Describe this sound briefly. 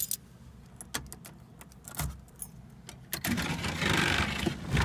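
Keys jangling and clicking at the ignition of a 1989 Ford Escort.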